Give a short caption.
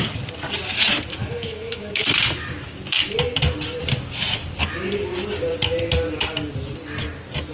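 Screwdriver clicking and scraping in the screws of a Dell Inspiron 3558 laptop's plastic base panel as they are undone.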